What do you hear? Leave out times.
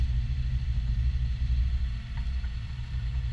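Concrete pump truck running, a steady low rumble.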